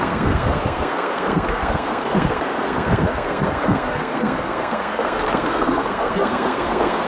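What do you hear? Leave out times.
Shallow mountain river running over stones, with wind buffeting the microphone in uneven low gusts.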